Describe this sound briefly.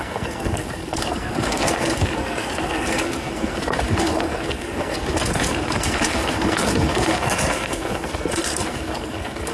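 Specialized Stumpjumper mountain bike rolling fast over a dirt singletrack: tyres on dirt and the frame and chain rattling over the bumps, with the rear hub's freewheel buzzing as it coasts.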